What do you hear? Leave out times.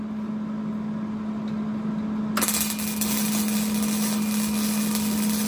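Stick (arc) welding on steel.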